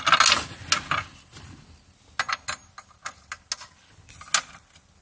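A brief rustling clatter about half a second in, then scattered light clicks and knocks as an aftermarket B&M shifter lever is worked, catching on the plastic console surround where it pokes through.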